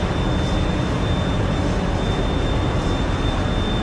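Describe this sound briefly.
Steady, loud machinery din of a large container ship's engine room with the main engine running, with a thin, steady high whine on top.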